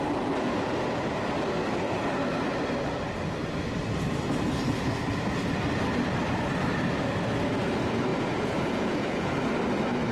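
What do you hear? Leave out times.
Container freight train behind a diesel locomotive.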